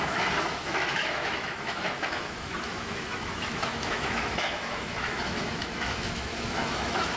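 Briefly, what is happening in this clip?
Building demolition by a John Deere excavator: a steady heavy mechanical din with repeated crashes and clatter of breaking concrete and rubble.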